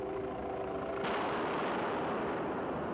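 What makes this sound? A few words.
aircraft engine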